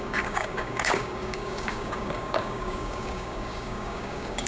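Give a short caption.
Scissors snipping open the cardboard box of an NVMe SSD.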